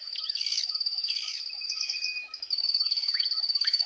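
Bush ambience: a steady, high, fast-pulsing insect trill, breaking off briefly about two and a half seconds in, with several short falling whistled bird calls over it.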